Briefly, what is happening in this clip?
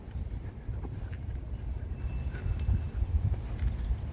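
Footsteps walking across grass, under a steady low rumble on the phone's microphone and a few faint ticks.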